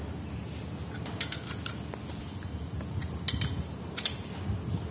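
Ring spanner clinking against a bolt as it is tightened on a Kamco power tiller clutch unit: a handful of sharp metallic clicks at uneven intervals.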